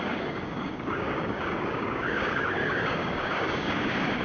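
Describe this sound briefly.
Wind rushing over an action camera's microphone in paragliding flight.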